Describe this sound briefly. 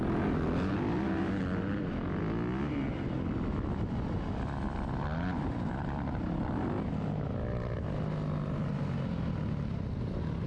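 Four-stroke dirt bike engines riding along, several at once, their pitch climbing and falling as the throttles open and close through the gears.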